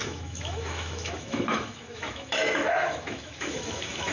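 Steel pots and a saucepan clinking and knocking as they are handled and set down on a concrete floor: a few separate clanks, the sharpest about two and a half seconds in.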